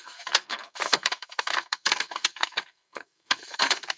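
Paper towel being rubbed around inside a small metal baking pan to dry it: a quick run of scratchy rustles and clicks, with a short pause about three seconds in.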